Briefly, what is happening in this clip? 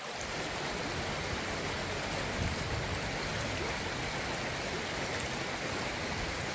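Steady rushing of flowing water from the river and waterfall running over rocks.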